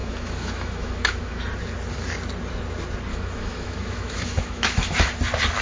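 Steady low hum in a small room. A single click comes about one and a half seconds in, and a cluster of soft taps and rustles about four and a half seconds in as a crawling baby's hands pat the wooden floor.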